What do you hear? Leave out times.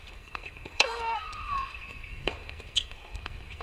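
Tennis balls being struck and bouncing, heard as scattered sharp knocks at uneven intervals.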